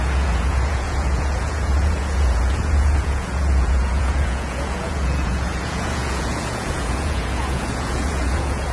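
Waves breaking on a rocky shore, a steady hiss, under a low rumble of wind buffeting the microphone that swells and falls, strongest around one and a half to three and a half seconds in.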